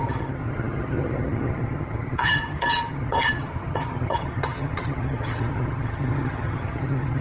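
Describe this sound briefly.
Spatula scraping food out of a wok into a ceramic serving dish.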